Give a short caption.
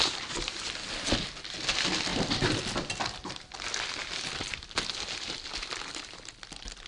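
Clear plastic wrapping bag crinkling and rustling as an appliance is lifted out of its box and unwrapped, with a few knocks of handling.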